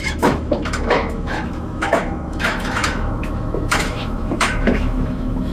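Wooden folding attic ladder being unfolded and stepped on: a string of irregular wooden knocks and clunks over a low hum, with a steady low tone coming in about five seconds in.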